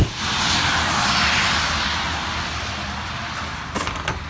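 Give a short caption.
Steady outdoor rumble and hiss like distant vehicle noise.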